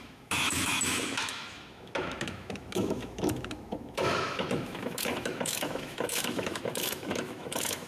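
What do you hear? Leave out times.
Ratcheting torque wrench clicking in rapid runs, stopping and starting several times, as the three upper bolts of the front strut are run in and tightened to 75 Nm.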